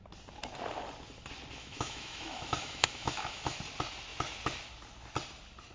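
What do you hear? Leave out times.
Paintball marker firing.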